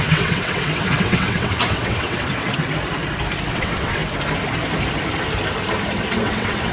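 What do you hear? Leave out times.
Water from a garden water-blade feature trickling and splashing steadily into its pool, with a few sharp clicks.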